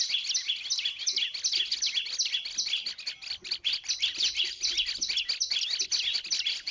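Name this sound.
songbird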